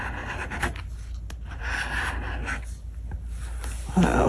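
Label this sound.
scratch-off ticket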